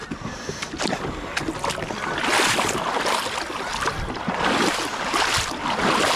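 Water splashing and swishing in repeated strokes, about one a second, as a kayak is moved through shallow river water.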